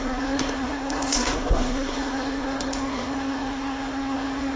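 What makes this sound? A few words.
computer keyboard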